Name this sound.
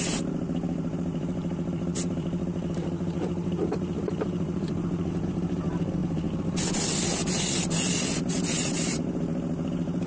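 paint sprayer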